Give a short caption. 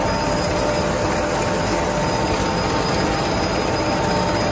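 Inline flexo printing machine running, a steady mechanical whir with a couple of faint steady whining tones over it.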